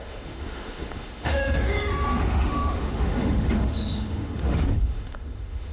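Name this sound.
train doors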